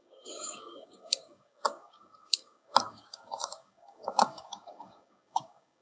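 A stylus writing on a pen tablet: light scratching, then a string of sharp, irregular taps and clicks as the letters are written.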